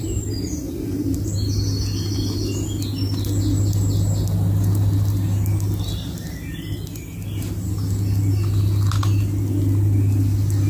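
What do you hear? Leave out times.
Birds singing in woodland, short chirping phrases over a steady low rumble.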